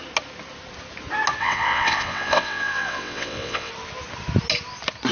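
A rooster crows once, a call lasting nearly two seconds that falls away at its end. Sharp clicks and knocks come from the metal parts of the homemade gun being handled, loudest just as the crow begins and again about a second before the end.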